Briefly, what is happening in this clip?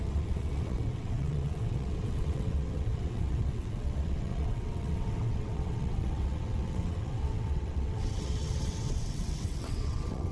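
Steady low engine rumble on a car ferry's vehicle deck during docking, heard from inside a car.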